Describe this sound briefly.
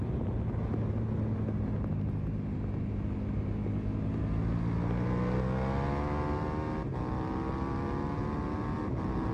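KTM 1290 Super Duke R's V-twin engine on track: pulling hard at high speed.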